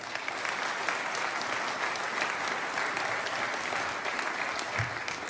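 Audience applauding: dense clapping from a seated crowd that starts abruptly and dies away near the end.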